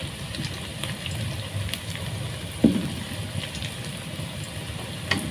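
Tempeh deep-frying in a pan of hot oil: a steady sizzle with small crackling pops. A few sharper knocks stand out, about one and a half, two and a half and five seconds in.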